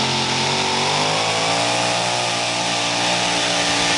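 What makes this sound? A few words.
pulling tractor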